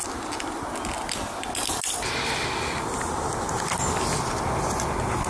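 Metal climbing gear (cams and carabiners racked on a harness) clinking in short, sharp clicks as the climber moves, with one louder clink about two seconds in, over low steady background noise.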